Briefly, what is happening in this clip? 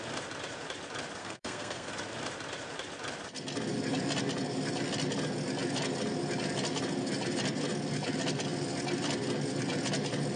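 Bakery production-line machinery running with a steady mechanical hum and clatter. It changes abruptly between shots and grows louder.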